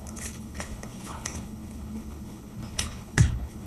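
Small clicks and knocks of hard plastic as a small DC motor is worked into an electric grinder's plastic housing, with a louder knock about three and a half seconds in.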